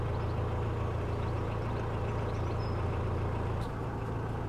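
Narrowboat engine running steadily at cruising pace, a low, even hum that drops slightly in level about three and a half seconds in.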